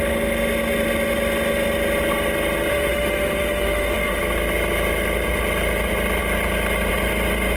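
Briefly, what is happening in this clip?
Motorcycle engine of a sidecar outfit running steadily under way.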